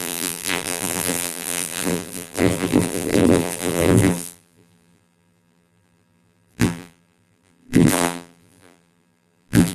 Objects Falls Table
Many sounds of objects falling in a table. Open a drawer and looking for papers. Binaural sensation. If you like it or it helps you in some ways, please give me stars :)